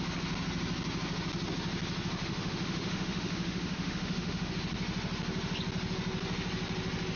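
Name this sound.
boat engine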